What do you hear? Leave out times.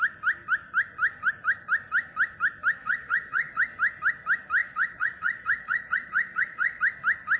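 Cockatiel calling.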